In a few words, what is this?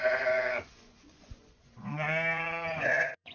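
sheep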